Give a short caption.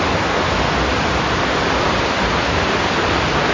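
Steady rushing of flowing water from the Brudour stream at its resurgence cave, an even hiss with no break.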